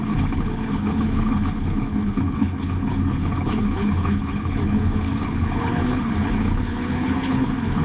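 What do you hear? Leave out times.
Citroën Saxo rally car's engine at speed, heard inside the cabin: it revs hard, its pitch climbing and falling again and again as the gears change, over road and wind noise.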